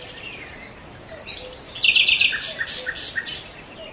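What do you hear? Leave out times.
Birds chirping and singing.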